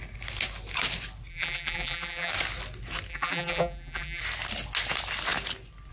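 Packing material in a cardboard box rustling and crinkling as it is handled, in irregular short crackles, the loudest a little past halfway.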